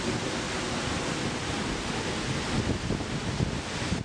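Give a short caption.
Waterfall crashing down, heard from the rock overhang behind the falling water: a steady rushing noise.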